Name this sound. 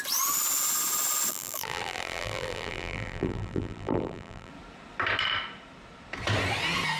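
electric motor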